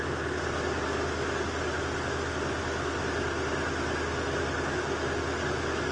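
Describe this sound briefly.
A boat's engine running steadily with a low hum.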